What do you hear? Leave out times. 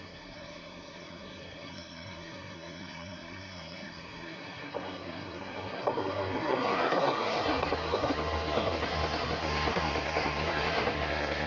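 Motor and propeller drone of a large radio-controlled wing-in-ground-effect model craft: a steady hum that grows much louder.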